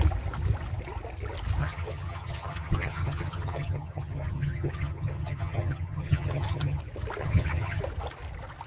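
Small lake waves lapping and splashing against shoreline rocks, with low gusty rumble of wind on the microphone and a few short sharp splashes or knocks.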